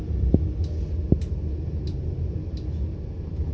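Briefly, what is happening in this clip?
Mercedes-Benz Citaro O530 city bus, heard from inside, with a steady low rumble from the moving bus.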